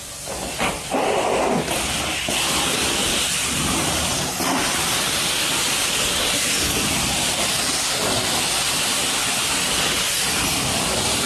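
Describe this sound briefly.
Carpet extraction wand running.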